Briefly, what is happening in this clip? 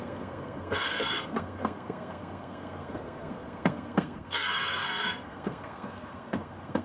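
Ikawa Line train running on the rails, with sharp clicks from the wheels and a steady rolling rumble.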